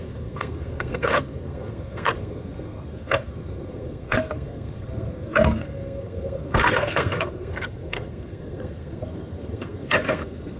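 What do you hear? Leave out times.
Sharp knocks of a hand tool striking wood, one at a time at uneven intervals.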